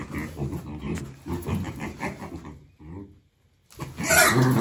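Animal grunting and growling: a quick run of short low grunts, then, after a brief break, a louder, longer growl near the end.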